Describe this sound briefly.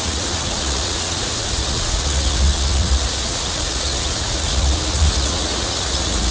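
Wind buffeting the microphone in irregular low gusts over a steady hiss of outdoor noise.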